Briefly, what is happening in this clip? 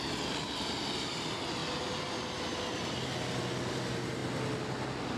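Modern tractors' diesel engines and tyres as a line of tractors drives past close by, one after another. It makes a steady loud drone whose engine note changes as each tractor goes by.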